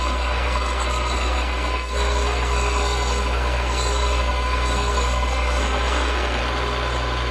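Milling machine spindle driving a 5/8-inch three-flute end mill through aluminum, roughing out a slot: a steady machining hum with cutting noise, briefly dipping a little over one and a half seconds in and easing slightly near the end.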